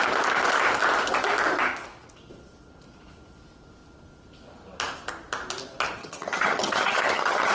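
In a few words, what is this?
applause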